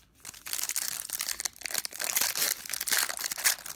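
Crinkly plastic wrapper of a 2013 Prestige football card pack being torn open and crumpled by hand, a dense crackling that starts about half a second in.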